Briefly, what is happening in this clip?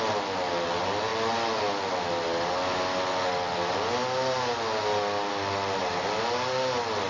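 Chainsaw engine running loud.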